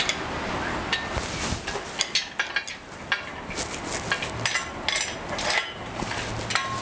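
Metal tools and parts knocking and clinking against a metal compressor frame during hands-on work: a run of sharp knocks and metallic clinks, with a few ringing clanks past the middle, over a steady low hum.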